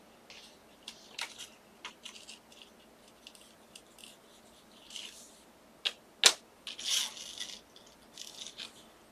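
Gold embossing powder shaken from a small jar onto a stamped paper envelope over a paper plate: faint scattered rustles and short hisses of grains falling on paper and of the envelope being handled. A little past halfway come two sharp taps, the second the loudest sound, then a longer rustle.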